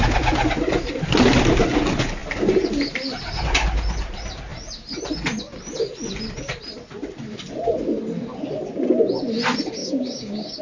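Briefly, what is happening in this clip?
Domestic pigeons cooing over and over in a small loft, the low throaty coos of several birds overlapping.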